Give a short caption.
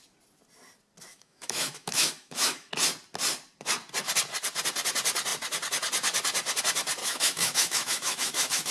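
80-grit sandpaper on a hand sanding block rubbed back and forth over a scarf joint in pine crown molding, taking down a slightly high edge.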